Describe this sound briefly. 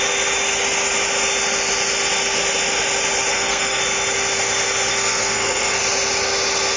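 Greenworks 80V cordless jet leaf blower running flat out: a steady high whine from its fan over the rush of air.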